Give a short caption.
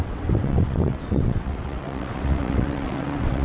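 Wind buffeting the microphone: a gusting low rumble that rises and falls throughout.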